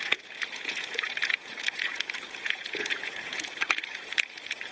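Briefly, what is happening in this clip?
Underwater sound over a coral reef: a steady, dense crackle of tiny clicks.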